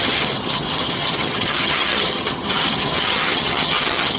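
Clear plastic wrapping crinkling in several bursts as it is handled and pulled off a new spinning reel.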